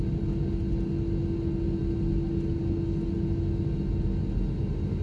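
Cabin noise inside an Airbus A321 taxiing after landing: the engines at idle give a steady drone and rumble, with one strong, steady humming tone on top.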